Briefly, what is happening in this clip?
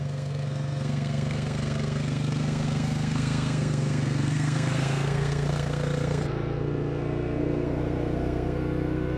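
Quad bike (ATV) engine running steadily while the bike is driven along a farm track.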